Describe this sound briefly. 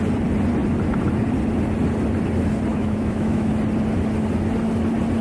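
Yamaha 275 outboard on a Triton 21XS bass boat running at high speed over a steady rush of wind and water.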